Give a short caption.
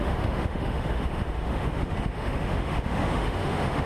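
Loud rushing wind over an open microlight trike cockpit, buffeting the microphone.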